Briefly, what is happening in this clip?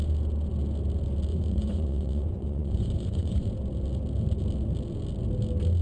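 Peugeot RCZ R's turbocharged 1.6-litre four-cylinder engine and road noise heard from inside the cabin, a steady low drone as the car is driven slowly at low load.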